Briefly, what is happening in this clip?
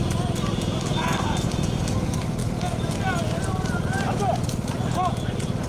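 A running bull's hooves clopping on a dirt road, over the steady running of motorcycle engines close behind, with men shouting at intervals.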